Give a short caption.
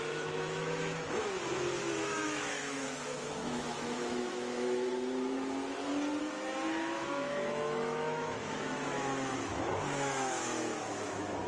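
Several racing cars' engines revving hard as they lap the circuit. Their notes climb through the gears and drop at each shift and under braking, overlapping one another.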